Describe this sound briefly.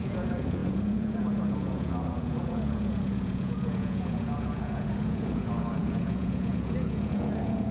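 Racing and classic car engines running at low speed and pulling away.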